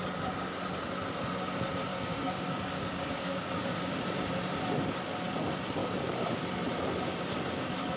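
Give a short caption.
John Deere 5310 diesel tractor running steadily while powering a trolley-type trencher cutting a trench in soil.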